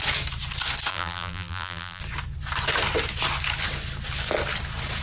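Rustling and light knocks of items being handled and moved about, over a low steady hum.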